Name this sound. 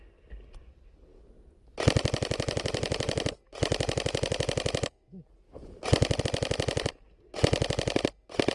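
airsoft gun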